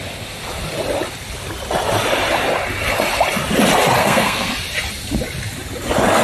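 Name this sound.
sea waves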